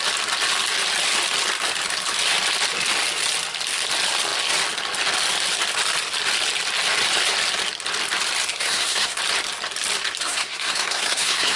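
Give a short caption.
A resealable plastic bag crinkling and crackling continuously as hands squeeze and knead it to work a wet marinade into pieces of meat.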